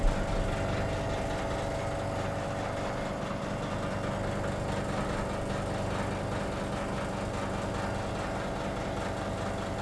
still recorded with the sennheiser me-66 and computer